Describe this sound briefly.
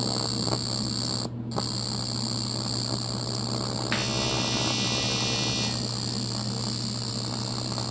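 AC TIG welding arc on aluminium, from an Eastwood TIG 200, buzzing steadily as filler rod is fed in to fill a hole.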